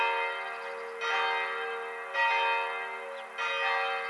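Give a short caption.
Church bells ringing.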